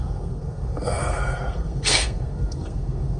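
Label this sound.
human breath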